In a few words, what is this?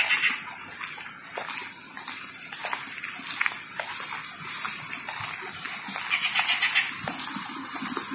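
animal call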